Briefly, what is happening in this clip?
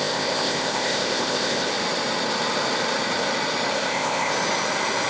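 Radio-controlled Liebherr PR 742 model bulldozers working a dirt pile: a steady whine of electric drive motors and hydraulics over an even background noise.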